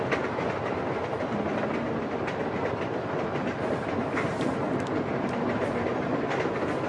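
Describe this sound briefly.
A vehicle's steady running rumble, with faint scattered clicks and a few short low tones.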